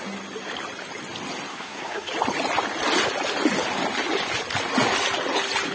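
Water splashing and dripping off a collapsible umbrella-style net fishing trap as it is lifted out of shallow water, growing louder about two seconds in.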